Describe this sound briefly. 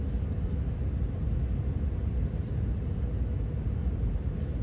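Steady low rumble of an Airbus A319-100 heard from inside the passenger cabin: engine and airframe noise with a faint constant hum above it.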